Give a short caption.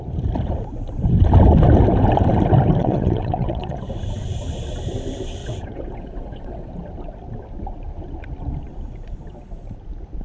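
Scuba diver breathing through a regulator underwater.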